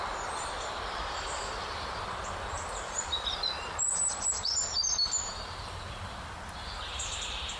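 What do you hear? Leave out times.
Small birds chirping and calling over a steady rush of wind, with several louder flurries of quick chirps.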